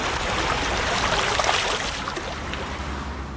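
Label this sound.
water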